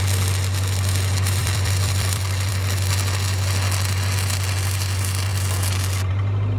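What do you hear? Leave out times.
Stick-welding arc crackling and hissing steadily as a 5/32" E8010 rod burns.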